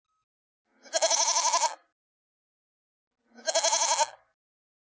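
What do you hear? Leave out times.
An animal bleating.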